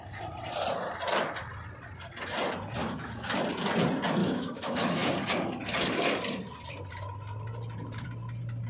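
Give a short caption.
Diesel engines of a JCB 3DX backhoe loader and farm tractors running, with a steady engine hum that comes and goes.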